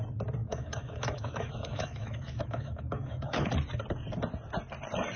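A plastic-wrapped trading card pack and its cardboard box being handled: a run of small crackles and clicks from the cellophane and card, with one louder knock a little before three and a half seconds in.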